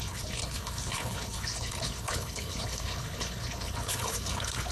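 Several sharp metallic clicks as the 10 mm coil-pack bolts on a Toyota 5.7 V8 are cracked loose with a wrench and extension, over a steady hiss.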